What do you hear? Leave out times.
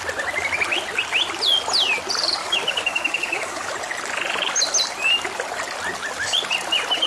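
Domestic canary singing.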